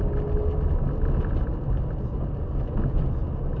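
Car on the move: a steady low rumble of engine and road noise, with a brief steady tone in the first second.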